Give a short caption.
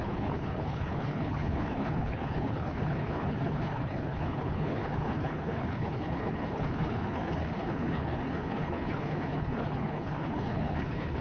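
Scania L94UB bus engine working hard at a steady motorway cruise, the typical 'motorway thrash' of a single-decker at full speed, heard inside the passenger saloon as a loud, even drone mixed with road and tyre noise. No gear changes.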